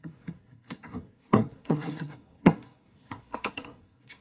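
A claw hammer knocking and clattering against old wooden boards on a concrete floor while the nails are pulled from them. There are about half a dozen sharp separate knocks spread over the few seconds, with a short rough scrape a little after halfway.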